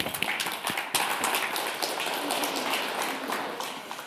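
Audience applause: a dense patter of hand claps that thins out and fades near the end.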